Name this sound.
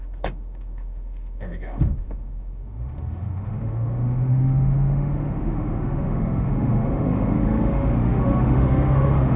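car engine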